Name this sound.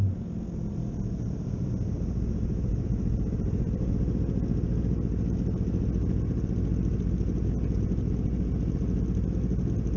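motorcycle engine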